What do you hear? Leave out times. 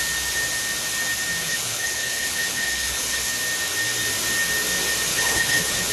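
Cordless stick vacuum cleaner running steadily: a constant rushing of air with a thin high whine from the motor.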